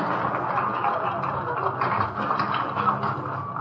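Audience applauding: a dense, steady patter of many hands clapping, with a low steady hum from the old broadcast recording beneath.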